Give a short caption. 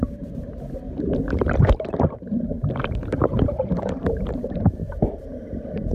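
Underwater water noise: a low, uneven rumble and swish with scattered clicks and pops.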